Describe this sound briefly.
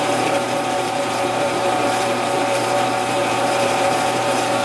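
Small metal lathe switched on, its motor and gear train running at a steady pitch while a reamer is fed into the bore of a spoked wheel casting.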